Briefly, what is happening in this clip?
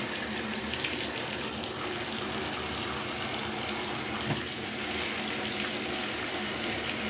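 Bath faucet running steadily into a fiberglass bathtub as it fills: an even, unbroken rush of water.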